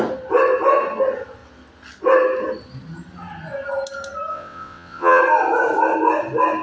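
Dog barking and howling in loud outbursts lasting up to a second or more, three in all, with a fainter rising-and-falling call in between.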